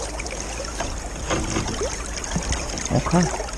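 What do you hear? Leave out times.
Creek water running steadily over rocks.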